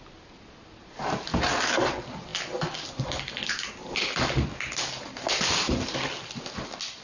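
Clear plastic wrapping crinkling and rustling as paperback books are handled and unwrapped in a cardboard box. Irregular crackles and scrapes start about a second in.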